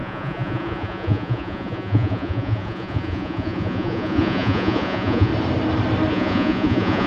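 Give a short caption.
Boeing 747-400 Freighter's four jet engines running steadily during its roll on the runway, a broad roar with a steady whine on top.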